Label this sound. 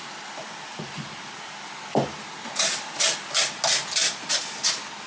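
kitchen utensil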